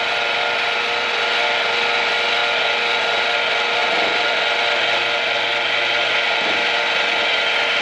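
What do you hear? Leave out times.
Clicks and knocks of a bench-top milling machine being adjusted by hand.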